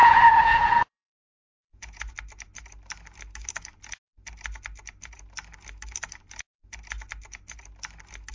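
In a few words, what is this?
clicking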